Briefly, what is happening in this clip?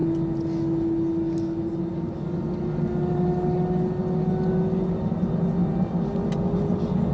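Airbus A319's CFM56 jet engines heard from inside the cabin.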